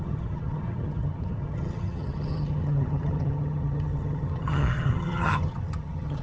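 Tatra Phoenix truck's diesel engine running at low revs, a steady low rumble heard from inside the cab, with a brief hiss about four and a half seconds in.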